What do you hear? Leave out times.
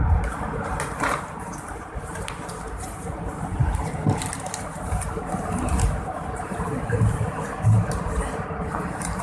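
Plastic packaging and a foam wrapping sheet rustling and crinkling as they are handled, with scattered clicks and taps.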